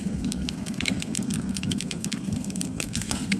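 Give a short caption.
Wood campfire burning and crackling, with frequent sharp, irregular pops of varying loudness over a steady low rush.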